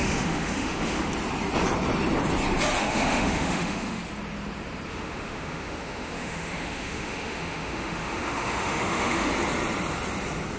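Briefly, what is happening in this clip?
Heavy diesel trucks passing close by on a road: engine and tyre noise swelling and fading as each one goes past.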